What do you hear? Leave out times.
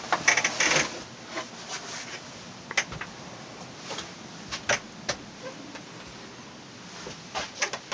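Scattered light clicks and knocks at an irregular pace.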